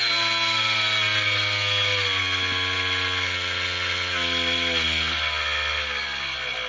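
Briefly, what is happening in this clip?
Reciprocating needle cutter running, its small brushless outrunner motor turning a crank that drives the needle back and forth.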